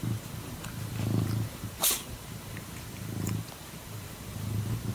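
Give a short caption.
Domestic cat purring faintly while being stroked, the low purr coming and going in waves.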